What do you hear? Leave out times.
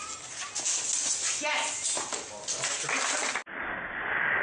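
Steel rapier blades clicking and scraping against each other in a fencing bout, a quick irregular run of sharp clicks, with spectators talking.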